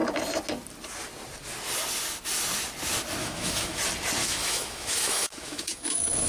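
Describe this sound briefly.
Clicks and knocks of a tool being set in a lathe's quick-change toolpost.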